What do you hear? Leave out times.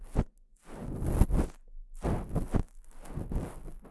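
Ear pick scraping and rubbing inside the ear of a KU100 dummy-head microphone, heard very close.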